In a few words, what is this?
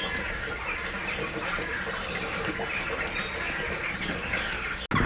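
birds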